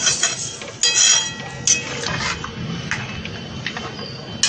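Metal spatula knocking and scraping against a steel kadhai while stirring a thin curry gravy. It gives a handful of sharp metallic clinks, the loudest with a short ring about a second in.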